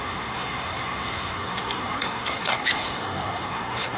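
Tennis ball bouncing on a hard court: a handful of sharp knocks close together about two to three seconds in, over a steady outdoor background hiss.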